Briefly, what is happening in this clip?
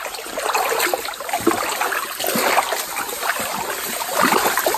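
Shallow stream water trickling and splashing, with irregular splashes of feet wading through it.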